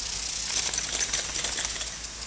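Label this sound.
sprinkler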